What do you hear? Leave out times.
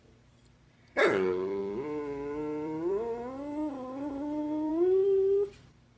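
Basset hound vocalising.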